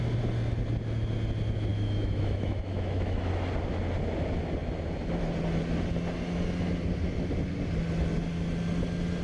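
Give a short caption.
Yamaha MT-09 motorcycle's three-cylinder engine heard from the rider's seat while riding a twisty road, its pitch holding.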